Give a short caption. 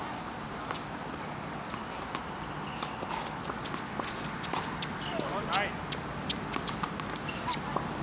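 Tennis rally on an outdoor hard court.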